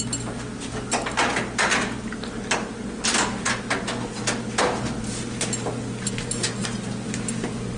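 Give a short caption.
Scattered light clicks and knocks from people moving about and handling things, over a steady low hum.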